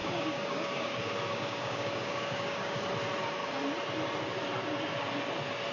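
Radio-controlled 1:16 T-150K model tractor driving while pushing soil with its front dozer blade: a steady high whine over a constant noisy rumble.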